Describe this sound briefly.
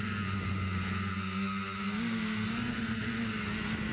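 Electric motors and propellers of an FPV multirotor drone, heard through its own onboard camera: a steady buzzing whine that wavers up and down in pitch as the throttle changes.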